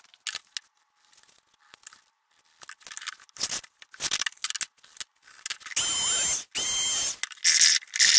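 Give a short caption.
Hand tools tapping and clicking on a wooden hive frame.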